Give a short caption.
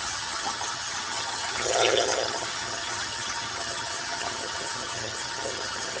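Water running from a kitchen tap into a glass jug, a steady splashing stream as the jug fills.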